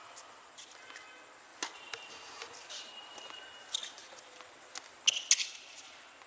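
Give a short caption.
Tennis ball being struck by rackets during a rally on a hard court.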